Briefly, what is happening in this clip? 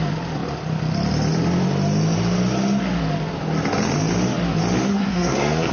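Freshly rebuilt Albin 411 marine petrol engine running on a test stand, idling steadily.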